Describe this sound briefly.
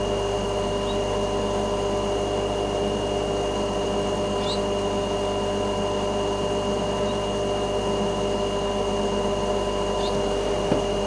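Brown-headed parrot giving short, clear whistles.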